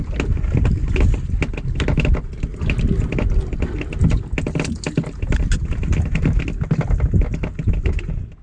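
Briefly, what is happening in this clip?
Boat running at sea with wind buffeting the microphone.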